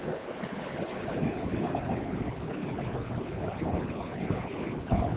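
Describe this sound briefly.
Shallow rocky stream rushing and splashing over boulders and small falls in a steady, loud rush of water.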